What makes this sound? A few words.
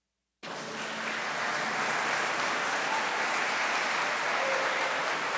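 applause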